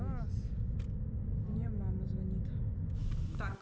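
Car engine and road noise heard from inside the cabin while driving: a steady low rumble that cuts off suddenly near the end.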